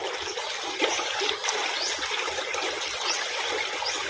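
Drain water gushing out of a pipe from a concrete fish pond and splashing into shallow water, a steady rushing flow. The drain is running strong.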